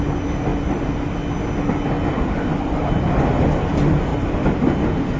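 Tokyu 8500 series electric multiple unit motor car running on the line, heard inside the passenger car: a steady rumble of wheels and running gear. A steady hum fades out about two seconds in, and a few light clicks come through.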